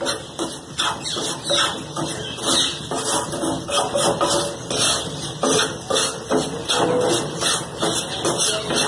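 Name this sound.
spatula stirring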